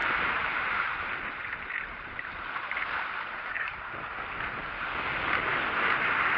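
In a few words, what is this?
waves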